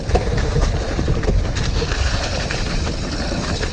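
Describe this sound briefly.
Mountain bike riding over a rough trail: a continuous low rumble of tyres rolling on dirt and stones, broken by frequent clicks and knocks as the bike rattles over the bumps.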